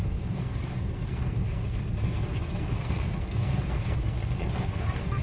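Car driving on a rain-soaked road, heard from inside the cabin: a steady low rumble of engine and road, with an even hiss from tyres on the wet surface and rain on the car.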